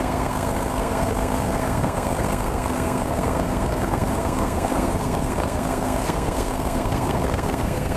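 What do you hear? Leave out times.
Cruiser motorcycle engine running under way, with wind rushing over the microphone.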